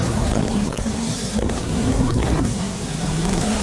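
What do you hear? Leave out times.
QAV400 quadcopter's electric motors and propellers buzzing close to the microphone, their pitch dipping and rising over and over as the motors speed up and slow down to hold the craft in flight.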